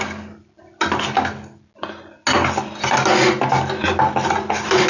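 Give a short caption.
Wire whisk beating semolina batter in a metal bowl: rapid clinking scrapes of the wires against the bowl.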